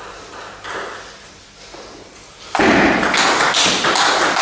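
Table tennis rally: the celluloid ball pings sharply off the bats and table in quick succession, echoing in a large hall, starting about three seconds in. Before that there are only a few faint taps.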